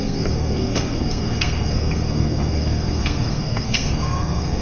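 Crickets trilling steadily in the background over a low steady hum, with a few light clicks from hands and plates.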